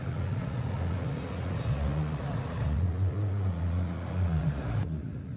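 Nissan Cima F50's 4.5-litre V8 revved several times through an IMPUL aftermarket exhaust with a straight centre pipe. The engine note climbs and falls with each rev, and the rough exhaust rush drops away about five seconds in as it settles back to idle.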